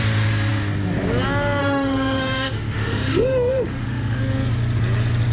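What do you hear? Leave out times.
Polaris RMK 800 two-stroke snowmobile engine running under throttle in deep powder.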